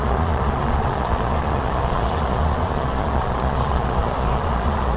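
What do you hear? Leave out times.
Steady low outdoor rumble with no distinct source, and a few faint, brief high bird chirps scattered through it.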